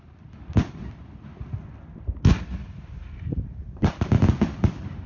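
Fireworks going off: single bangs about half a second in and again a little later, then a quick run of about five bangs between three and a half and four and a half seconds in, with a crackling hiss between them.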